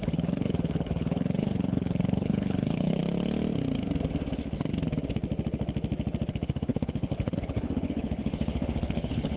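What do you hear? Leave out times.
KTM LC4 620's single-cylinder four-stroke engine running hard as the bike is ridden off-road, its pitch rising and falling with the throttle.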